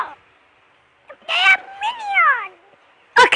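A child's voice making high, gliding, meow-like squeals after a brief burst of speech at the start: one drawn-out call about one and a half seconds in and a louder one falling steeply in pitch near the end.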